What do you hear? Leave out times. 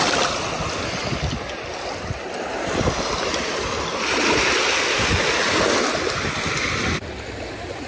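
Small Lake Michigan waves lapping and washing over a sandy shoreline, with some wind on the microphone.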